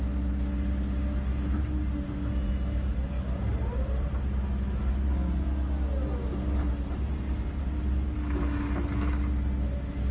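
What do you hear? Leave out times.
Excavator's diesel engine running steadily while the machine works, with a whine that rises and falls a few times as the hydraulics move the boom and bucket.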